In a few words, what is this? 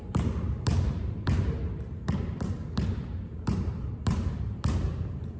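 basketball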